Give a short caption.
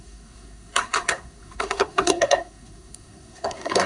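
Small glass nail polish bottle handled and opened.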